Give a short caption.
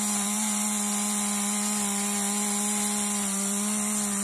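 Chainsaw running at high revs, cutting into a fatwood stump, its pitch sagging a little now and then as it bogs under load.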